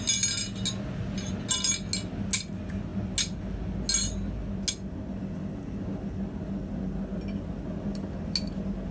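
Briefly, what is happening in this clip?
Hand hammer striking a red-hot rivet at the pivot of a pair of blacksmith tongs on a steel anvil, peening the rivet head over. Sharp ringing blows come in quick runs with short pauses, over a steady low hum.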